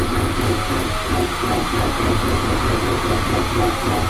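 Bambu Lab A1 3D printer running a print: a steady mechanical whir from its moving print head, motors and fans, with several held tones.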